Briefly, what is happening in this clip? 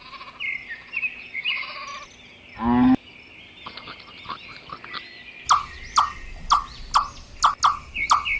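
Birds chirping.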